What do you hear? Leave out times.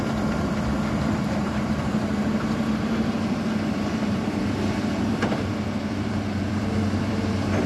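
Diesel engine of a Hitachi Zaxis 210F amphibious excavator running steadily with an even low hum as the machine crawls on its pontoon tracks.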